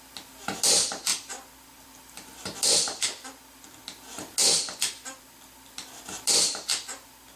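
Spring-loaded 110 impact punch-down tool, set on high impact, snapping four times about two seconds apart as it seats each Cat 5/Cat 6 wire into the jack's 110 terminal and cuts off the excess, with small clicks after each snap.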